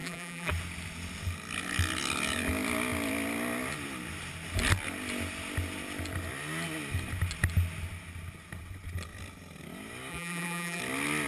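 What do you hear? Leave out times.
Yamaha YZ250F four-stroke single-cylinder dirt bike engine heard through a helmet camera, revving up and down over and over as it is ridden round a motocross track, with low thumps and rumble on the microphone.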